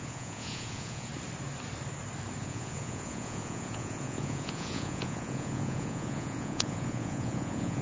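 Crickets chirping in a steady, high-pitched chorus, with a single sharp click about six and a half seconds in.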